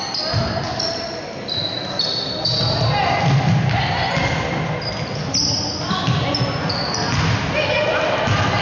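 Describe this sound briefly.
Basketball bouncing on a hardwood gym floor during play, with players' and coaches' voices calling out, all echoing in a large sports hall.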